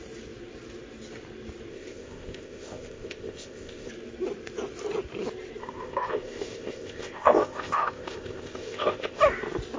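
Shih Tzu puppy close to the microphone giving a series of short whimpers and yips in the second half, the loudest two near the end, over a steady low hum.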